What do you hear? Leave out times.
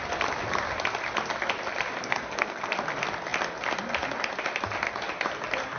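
Audience applauding steadily, dense clapping that carries on without a break.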